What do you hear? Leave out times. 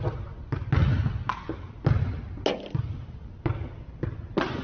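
A ball bouncing on a hardwood court floor about a dozen times at uneven intervals, each bounce echoing through a large, reverberant warehouse hall.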